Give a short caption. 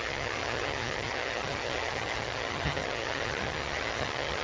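Steady rushing of a creek flowing over rocks.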